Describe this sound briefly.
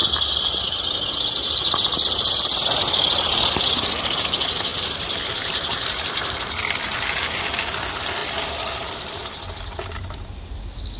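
A 16mm-scale live-steam garden-railway locomotive passing close.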